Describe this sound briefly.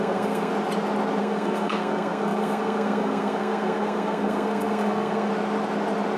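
MIG welder laying tack welds on a sheet-steel fan shroud.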